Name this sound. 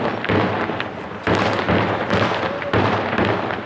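fireworks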